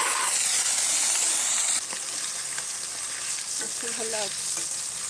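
Turmeric-and-salt-coated fish pieces frying in hot oil in a wok, a steady sizzle that drops a little in level about two seconds in.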